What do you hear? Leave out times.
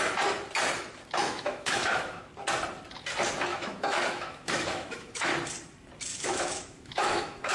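Hands and forearms striking a Wing Chun wooden dummy.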